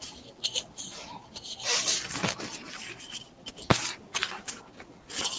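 Irregular rustling and scattered clicks of handling noise, with a sharp click about four seconds in and a last rustle near six seconds, then it goes quiet.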